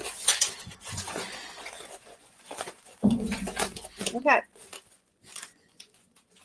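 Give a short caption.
Plastic bubble wrap crinkling and crackling in short bursts as it is rolled tightly around an item and pressed flat by hand.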